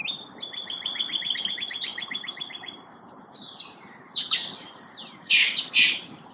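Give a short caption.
Dawn chorus of several songbirds: overlapping chirps and repeated trills over a steady high-pitched tone.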